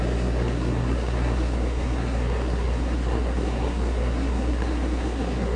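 Steady low electrical hum with a layer of hiss, unchanging throughout; no splashing, animal calls or other distinct sounds stand out.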